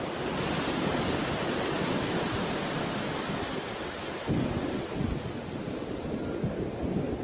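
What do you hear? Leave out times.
Ocean surf breaking on a sandy beach, the wash swelling and ebbing in two long surges.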